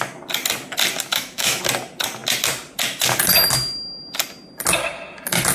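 ROKR wooden tabletop pinball machine in play: a quick, irregular run of sharp clacks and knocks from the mechanical wooden flippers and the ball striking the playfield parts. A brief high ring sounds about three and a half seconds in.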